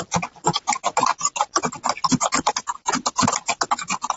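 Computer keyboard typing: a quick, uneven run of faint keystrokes.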